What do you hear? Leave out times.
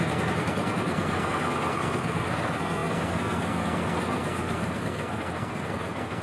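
Hand-crank-started single-cylinder diesel engine running as it is warmed up, a steady loud chugging.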